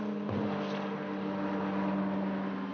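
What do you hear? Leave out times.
Race car engines at full throttle on track, led by the Ferrari 360 GTC's 3.6-litre V8: the revs climb and drop back through a run of quick upshifts.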